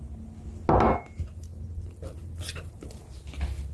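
A sharp knock against a mixing bowl about a second in, then lighter clicks and scrapes of a wire whisk stirring cake batter in the bowl.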